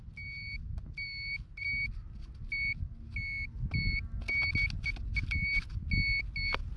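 An orange metal-detecting pinpointer probe beeping in short, high, repeated beeps, about a dozen in an uneven rhythm, as it is pushed around a dig hole: it is signalling a metal target in the soil. The beeps stop about six and a half seconds in, with rough low scraping of dirt beneath.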